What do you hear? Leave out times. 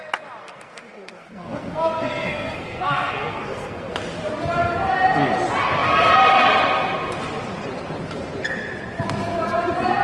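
Live badminton match in an arena: sharp cracks of rackets striking the shuttlecock in quick exchanges, alternating with loud crowd shouting and cheering.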